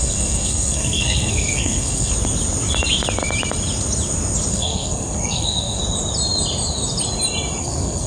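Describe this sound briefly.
Field ambience: a steady high-pitched insect drone with many short bird chirps and calls throughout, over a low rumble.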